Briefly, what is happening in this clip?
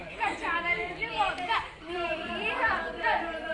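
Close voices of people talking and chattering.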